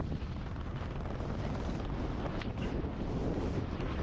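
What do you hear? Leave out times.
Steady wind buffeting on a GoPro's microphone as a skier descends a steep slope at speed, with the sharp scrape of ski edges on crusty snow now and then.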